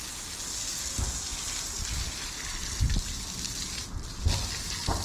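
Water from a garden hose spraying onto a wet concrete floor: a steady hiss and spatter that drops away briefly about four seconds in. A few low thumps sound through it.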